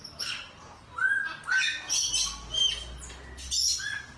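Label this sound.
marmoset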